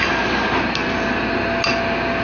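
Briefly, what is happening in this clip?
A metal spoon clicking lightly against a ceramic bowl a few times.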